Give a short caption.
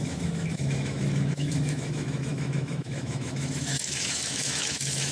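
Hot oil sizzling steadily as spring rolls (lumpia) shallow-fry in a skillet.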